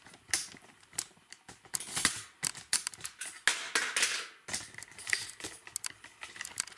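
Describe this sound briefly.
Irregular clicks, knocks and rustling close to the microphone: handling and movement noise from someone moving among metal racking with a camera in hand.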